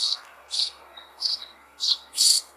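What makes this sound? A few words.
sparrow chick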